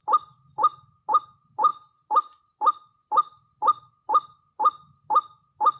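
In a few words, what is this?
waterhen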